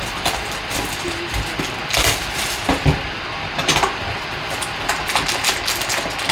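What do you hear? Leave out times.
Cellophane shrink-wrap crinkling and tearing as it is stripped off a cardboard trading-card box, in irregular sharp crackles and clicks.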